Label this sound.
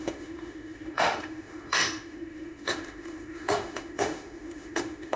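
spoon and bowl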